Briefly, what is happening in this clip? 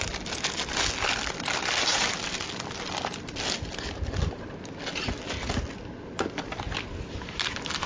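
Clear plastic packaging of a paint-by-numbers kit crinkling and crackling irregularly as it is handled and unwrapped by hand.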